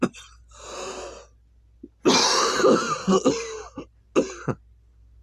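A man coughing from a hit of a cannabis vape cartridge: one sharp cough, a wheezy breath out, then a run of several hard coughs about two seconds in and one more cough near the end.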